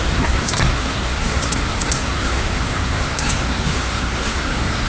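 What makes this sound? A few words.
computer mouse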